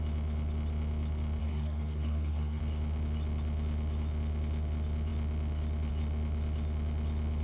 Rue Bussy lIndien, Marseille, France - Old Toshiba air conditioning, used book store.
Its full of clicking, squeaking, voices, puppy, impact, laughter.